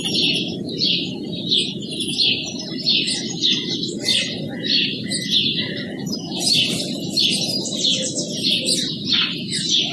Suchohrdly u Miroslavi, Suchohrdly u Miroslavi, Česko - Garden sounds
It was quite windy, but given the fact I found a place to hide, it is not really recognizable on the recording. You can mostly hear birds chirping and then in the background a car passing by.